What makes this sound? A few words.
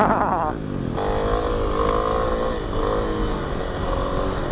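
motorcycle engine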